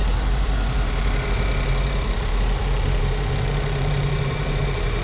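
2015 Ford Transit Connect's 1.6-litre turbocharged four-cylinder engine idling steadily.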